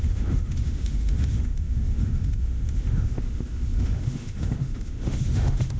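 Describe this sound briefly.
Wind buffeting the microphone of a mountain bike rider coming down a dirt singletrack, with rattles and knocks from the bike as it runs over bumps.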